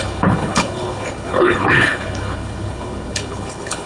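A few light clicks and knocks of eating at a table of stainless steel dishes, the loudest pair about two seconds in.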